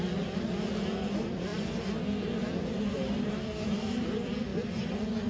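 Several motocross bike engines running together at race speed, their pitches overlapping and rising and falling as the riders work the throttles.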